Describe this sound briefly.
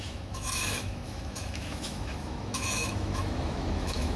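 Small metal hand hoe scraping through loose garden soil as a seedbed is levelled.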